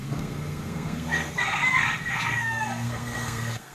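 A rooster crowing once, a long call of about a second and a half that falls in pitch at its end, over a steady low hum.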